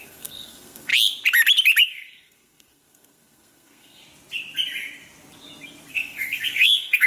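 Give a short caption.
Red-whiskered bulbul singing.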